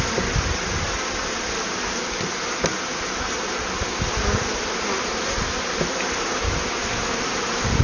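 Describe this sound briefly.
A newly installed package of honey bees buzzing steadily around an open wooden hive box.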